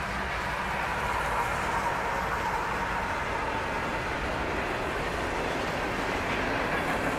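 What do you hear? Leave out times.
CSX freight train passing at close range.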